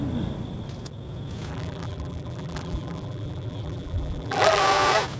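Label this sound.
chainsaw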